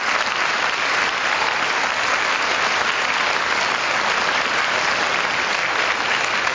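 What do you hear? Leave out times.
A large audience applauding steadily, a dense sustained clapping that fills a big auditorium.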